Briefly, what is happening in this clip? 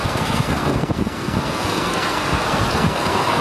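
Diesel engines of a skid-steer loader and a wheel loader running, a steady low engine noise without let-up.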